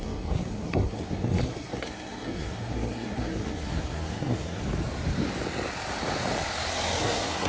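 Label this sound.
street traffic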